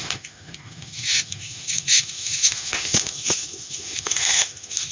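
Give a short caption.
Small wood fire crackling under roasting maize cobs, with sharp irregular pops. There are brief rustles a couple of times as the cobs are handled and turned.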